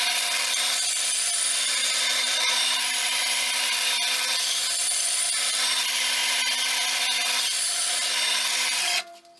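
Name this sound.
bandsaw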